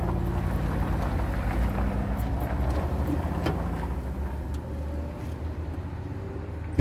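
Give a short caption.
Vehicle engine heard from under the chassis.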